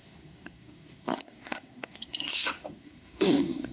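A single sharp knock about a second in, then a breathy hiss and, near the end, a short breathy vocal sound from a child, over light handling noise.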